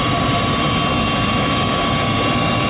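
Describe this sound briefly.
Goodman propane furnace running after its tripped rollout switches were reset: a steady fan-motor whine over a rush of moving air.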